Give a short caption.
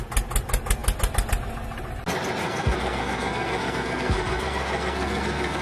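Tractor-style diesel engine running with a rapid, even chug.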